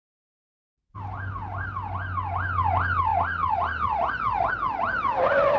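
Police car siren on a fast yelp, rising and falling about two and a half times a second, starting suddenly about a second in over a low steady hum. Near the end a steady held tone joins it.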